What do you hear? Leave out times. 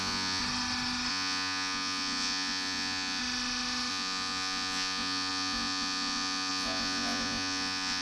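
Steady machinery hum made of several fixed tones.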